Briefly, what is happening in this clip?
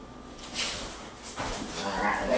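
Belgian Malinois barking in rough play.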